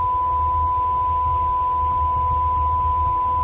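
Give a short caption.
A steady, unchanging pure tone like a test tone, with a fainter lower tone and a low hum beneath it. It stands in for the missing audio of a copyright-blocked video.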